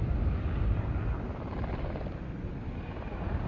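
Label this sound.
helicopter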